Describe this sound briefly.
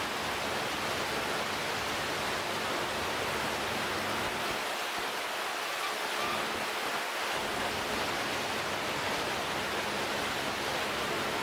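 Steady rushing wind noise on the 360 camera's microphone in flight under a paramotor.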